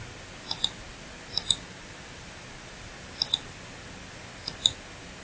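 Computer mouse clicking: four faint pairs of quick clicks, each a button press and release, spread about a second or two apart.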